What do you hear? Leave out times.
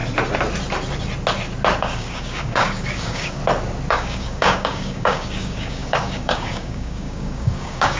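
Chalk tapping and scratching on a blackboard as a formula is written.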